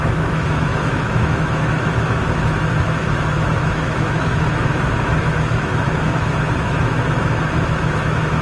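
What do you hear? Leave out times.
Steady cabin noise inside an Air India Airbus A321 on the ground before takeoff: an even, low hum of the engines and air-conditioning that holds the same level throughout.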